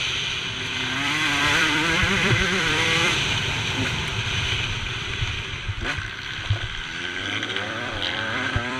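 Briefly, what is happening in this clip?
Motocross bike engine at hard throttle, its pitch climbing and dropping again and again as the rider shifts and rolls off for corners, with a few sharp knocks from the track.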